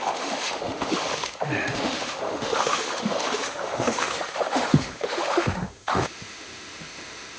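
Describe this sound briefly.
Shallow water splashing and sloshing around an inflatable boat and a wading dog.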